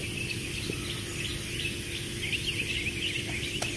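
Birds chirping in the background, busier in the second half, over steady low background noise with a faint hum.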